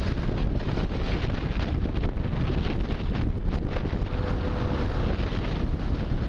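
Wind buffeting the microphone of a camera on a moving scooter: a steady, heavy low rush that covers any engine or tyre sound.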